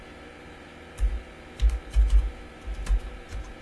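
Typing on a computer keyboard: about ten uneven keystrokes beginning about a second in, a password being entered.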